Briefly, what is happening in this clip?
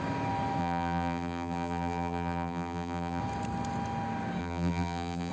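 Heavy engine running steadily.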